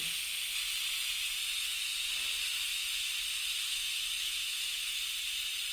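Steam hissing steadily from the pressure-release valve of a Cosori 2-quart electric pressure cooker, vented by pushing the release button to let off the built-up pressure after cooking.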